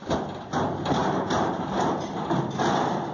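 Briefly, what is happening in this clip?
Horse's hooves thudding on a stock trailer's wooden floor as it is led out, in irregular heavy steps.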